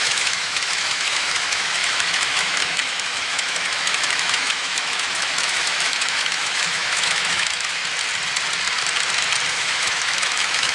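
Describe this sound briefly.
Model freight cars rolling along layout track close by.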